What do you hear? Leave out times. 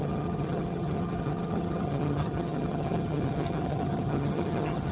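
Cabin noise inside an Embraer 190 airliner on approach to landing: the steady roar of its General Electric CF34 turbofan engines and the air rushing past, with a steady whine running through it.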